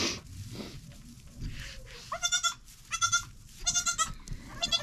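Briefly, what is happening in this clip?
Goat bleating.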